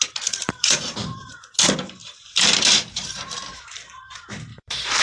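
Sharp plastic clicks and snaps as the cover plate of an 8-module modular switch board is pried off its mounting frame with a screwdriver, and the plastic parts knock on the wooden bench: a string of knocks, loudest about one and a half and two and a half seconds in.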